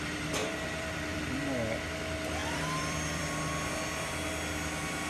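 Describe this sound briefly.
Ford F-550 diesel engine idling steadily.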